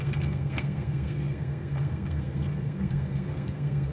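Glossy brochure and magazine pages handled and turned by hand: faint, scattered paper rustles and taps over a steady low hum.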